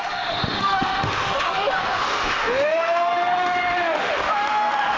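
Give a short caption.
Live basketball game sound in a gym: a basketball bouncing repeatedly on the hardwood court, with players' voices calling out.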